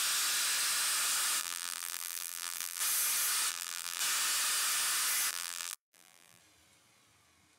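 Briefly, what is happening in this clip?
Angle grinder with a thin cut-off disc cutting notches into a steel tube.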